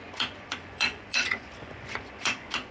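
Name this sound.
spoon on bowl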